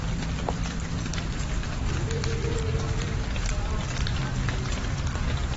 Schulstr., Beselich Niedertiefenbach - playground, rain drops
playround near old school, under the big oak tree ("Hitler-Eiche"), rain drops falling from the leaves, an aircraft, distant voices
(Sony PCM D50, DPA4060)
Beselich, Germany, 13 July 2014